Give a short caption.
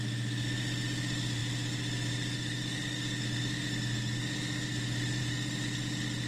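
Supercharged 440 cubic-inch Chrysler big-block V8 in a Dodge Charger being started for the first time.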